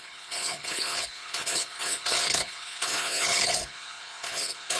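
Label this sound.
rotary tool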